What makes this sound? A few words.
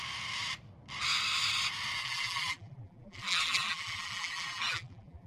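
animal call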